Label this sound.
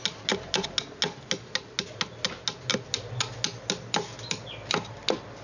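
billhook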